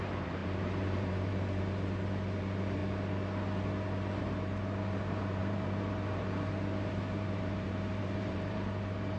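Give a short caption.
Toyota Corolla AE86's four-cylinder engine and tyre noise heard from inside the cabin while cruising at highway speed: a steady drone whose pitch drifts slightly with speed.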